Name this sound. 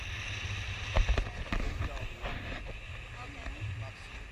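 wind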